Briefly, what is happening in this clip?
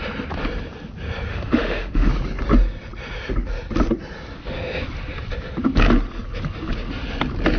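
Mountain bike rolling over a dirt trail: tyres on dirt and leaves, with many rattling clicks and knocks as the bike goes over bumps, and wind rumbling on the microphone.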